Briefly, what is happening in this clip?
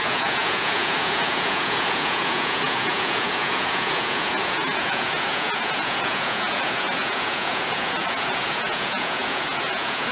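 Heavy rain pouring down in a steady, unbroken hiss, with occasional faint ticks of drops.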